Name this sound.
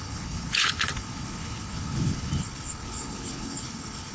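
rifle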